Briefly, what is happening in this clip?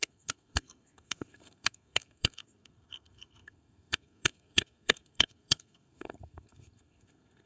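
A hand tool striking and chipping at rock.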